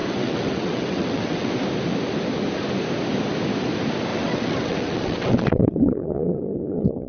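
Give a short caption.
Waterfall pouring into a plunge pool: a loud, steady rush of water.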